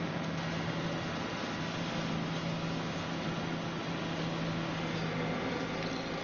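Electroplating shop machinery running: a steady hiss and rumble with a constant low hum.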